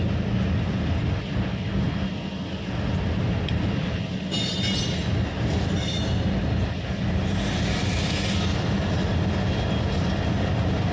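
CSX freight diesel locomotives, a GE ES44AC-H leading a C40-8 and an EMD SD70MAC, rolling slowly past with a steady low engine drone. There is a brief high-pitched squeal about halfway through and a short hiss a few seconds later.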